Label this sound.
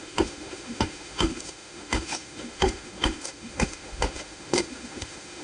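tapping tool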